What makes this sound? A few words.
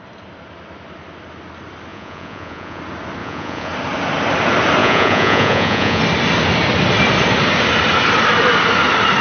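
freight train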